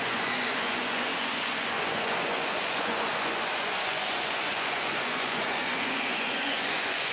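Electric 4WD radio-controlled short course trucks racing on a dirt track: a steady, loud hiss-like mix of motor and gear whine and tyres on dirt.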